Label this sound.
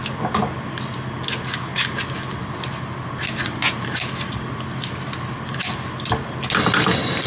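frying pan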